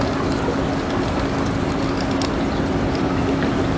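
Boat motor running steadily with a constant low hum, over the rushing noise of the river current.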